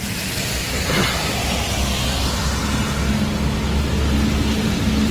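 Road traffic on a wet street: car tyres hissing on the wet pavement, swelling as a car passes about half a second in, over a steady low engine hum.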